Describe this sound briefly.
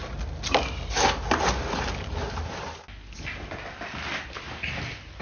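Wet rapid-set cement being scooped from a bucket and packed into a channel in a concrete screed over buried pipes.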